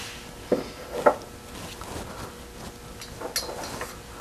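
A few faint, sharp clicks near the start, a couple of brief soft sounds a little over half a second in, and light ticks around three and a half seconds in, over a quiet room with a faint steady hum.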